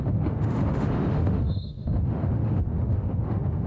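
Wind buffeting the camera's microphone: a loud, steady, low rumbling noise that starts suddenly and dips briefly about two seconds in. Just before the dip there is a short, high-pitched tone.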